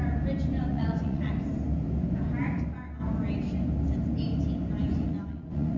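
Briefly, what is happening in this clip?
A woman speaking over a loud, steady low rumble.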